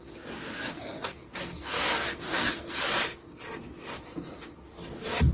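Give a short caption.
A small pad rubbing liquid finish into wooden boards in repeated short strokes.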